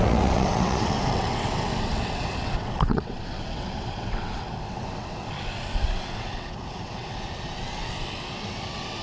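Mugen MGT7eco electric RC truggy running flat out on asphalt, heard from a camera mounted on it: a steady rush of tyre, drivetrain and wind noise, loudest at the start and easing off. There is one sharp knock about two and a half seconds in, and a faint rising whine near the end.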